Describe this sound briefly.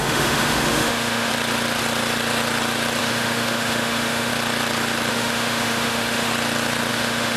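Gas engine of a two-stage snowblower running steadily under load as it clears and throws snow.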